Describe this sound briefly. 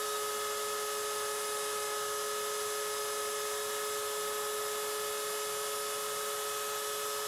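CNC router spindle running at steady speed while its V-bit carves lettering into a wooden board: a steady whine made of several high tones over a hiss.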